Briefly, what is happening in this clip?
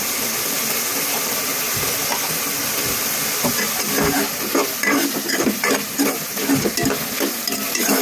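Carrots, potatoes and onions sizzling in a metal pot.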